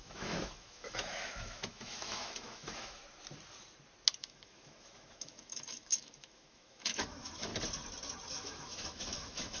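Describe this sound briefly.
Keys jangling and things knocking about in the cab.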